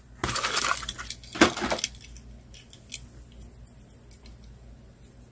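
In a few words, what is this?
blister pack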